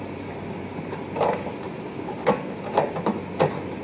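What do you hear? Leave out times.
Irregular small metallic clicks and taps as screws are turned by hand and a steel adapter plate is fitted onto a stainless-steel machine cabinet, over a steady background hum.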